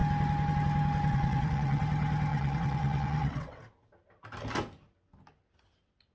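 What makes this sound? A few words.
sewing machine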